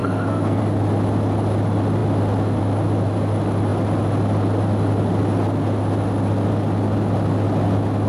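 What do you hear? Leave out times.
Cabin noise of a small airliner in flight: the steady drone of its engines and propellers with a strong constant low hum under a rushing airflow noise.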